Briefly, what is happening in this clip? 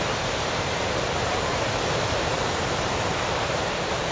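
Ocean surf breaking and washing in.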